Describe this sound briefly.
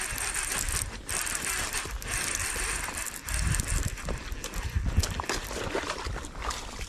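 Fishing reel being cranked.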